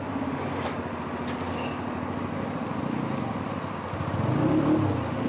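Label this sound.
tractor engine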